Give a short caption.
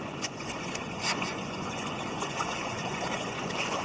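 Steady rushing of river water, with a couple of brief clicks.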